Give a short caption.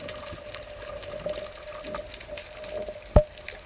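Underwater sound heard through a diving camera housing on a breath-hold spearfishing descent.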